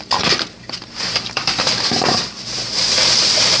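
Thin plastic shopping bag rustling and crinkling as it is handled and an item is pulled out of it, with a couple of sharp clicks in the first half-second.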